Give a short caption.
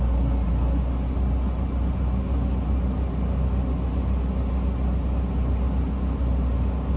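Steady low engine hum from inside the cabin of a 2017 Gillig BRT 40-ft transit bus, idling while stopped.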